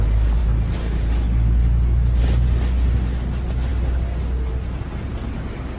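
Rustling of a jacket and plastic bag as a man crouches and works close to the microphone, a few louder rustles standing out over a steady low rumble.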